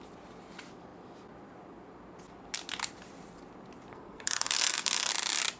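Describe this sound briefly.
Clear plastic protective film being peeled off a new smartphone.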